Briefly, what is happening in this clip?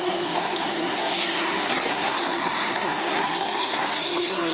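Milwaukee M12 FUEL cordless 1.6-gallon wet/dry vacuum running steadily: a constant motor hum over the rush of air through the hose, with a few faint knocks.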